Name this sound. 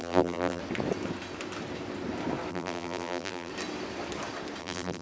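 railcar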